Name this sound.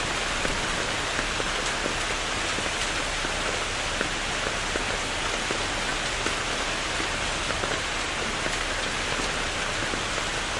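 rain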